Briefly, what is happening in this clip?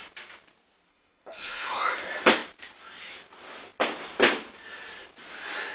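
A person doing burpee jacks: heavy, breathy panting broken by short pauses.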